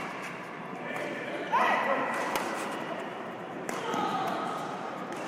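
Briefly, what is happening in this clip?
Badminton racket strings striking a shuttlecock.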